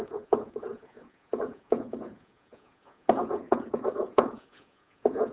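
A pen or stylus tapping and scratching on a writing surface in quick clusters of short knocks, as a string of letters is written by hand.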